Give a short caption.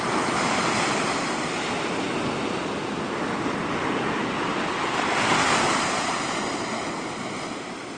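Surf breaking on the shore.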